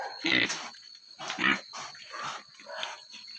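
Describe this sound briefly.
A sow in labour grunting in short, irregular bursts, with a few sharp knocks, over crickets chirping steadily.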